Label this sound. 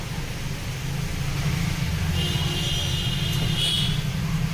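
rumble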